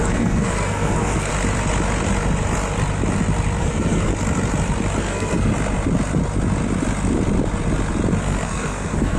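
Tractor diesel engine running steadily under load, pulling a five-disc plough through the soil, with irregular low thumps over the drone.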